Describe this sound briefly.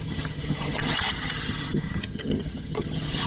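Steady low wind noise on the microphone out on open water, with a few sharp knocks.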